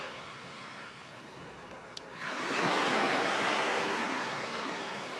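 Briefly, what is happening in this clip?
Waves washing onto the shore.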